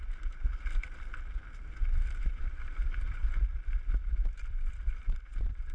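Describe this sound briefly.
Wind buffeting the microphone of a mountain bike riding fast down a rough dirt trail, a steady low rumble. Frequent short knocks and rattles come from the bike jolting over the bumps.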